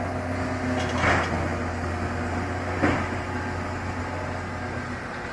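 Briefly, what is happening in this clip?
Construction machinery at work: a diesel engine runs steadily with a low hum, with a few loud knocks and clanks of heavy material.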